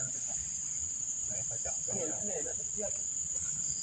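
Steady high-pitched drone of insects, with faint voices talking in the background around the middle.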